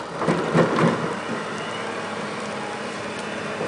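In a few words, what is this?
wheel loader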